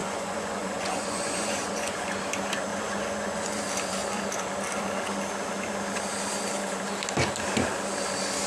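Steady low background hum with faint clicks of handling, and a few sharp knocks close together about seven seconds in, as small parts are handled around a plastic RC car chassis.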